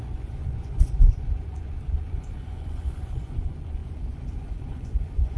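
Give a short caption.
Suzuki Carry 1.0 pickup with its 1.0-litre four-cylinder engine, driving and heard from inside the cab: a steady low engine and road rumble.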